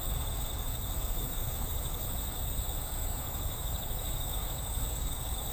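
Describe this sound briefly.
Crickets chirping steadily with an unbroken high-pitched trill, over a steady low rumble.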